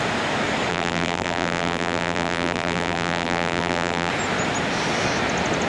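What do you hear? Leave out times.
Steady rushing noise of ocean surf breaking in the distance, with wind on the microphone.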